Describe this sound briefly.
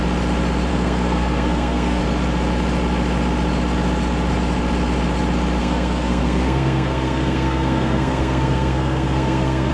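Compact TYM tractor's diesel engine starting.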